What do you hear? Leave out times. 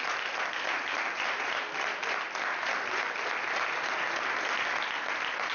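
Large seated audience applauding, a dense, steady clatter of many hands clapping at once.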